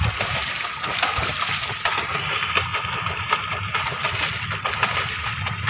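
Pedal-driven bicycle boat's paddle wheel churning and splashing water in a steady hiss with small crackles, over a low rumble of wind on the microphone.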